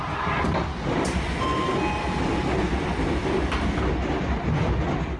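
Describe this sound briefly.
Doors of an Odakyu 2000 series commuter train car closing at a station, heard from inside the car.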